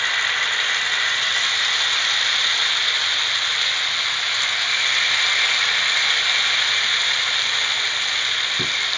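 Dried ribbonfish pieces coated in chilli paste sizzling steadily in hot sesame oil on a dosa tawa. There is one soft knock near the end.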